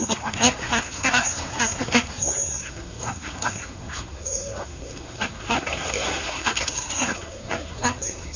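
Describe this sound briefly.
Ducks calling on a pond: scattered short calls throughout, with repeated short, high, thin peeps.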